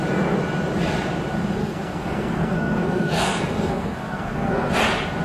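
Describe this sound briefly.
A steam locomotive working a train away from a stand.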